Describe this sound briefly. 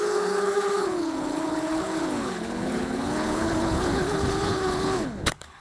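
Brushless motors of a small quadcopter (Tiger MT1306-10 3100 kV motors spinning 5-inch two-blade props) whining, recorded from the camera on board, the pitch dipping and rising with throttle.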